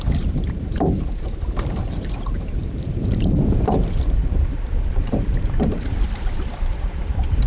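Water sloshing and gurgling against the bow of a moving canoe, with a few brief swishing surges, under a steady low rumble of wind on the microphone.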